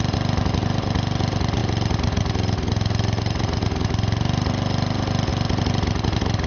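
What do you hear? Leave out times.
Riding lawn tractor engine idling steadily.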